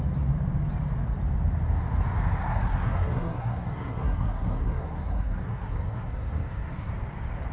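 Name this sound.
traffic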